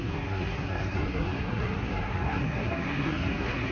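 Steady low rumble of outdoor background noise, with a few faint brief higher tones over it.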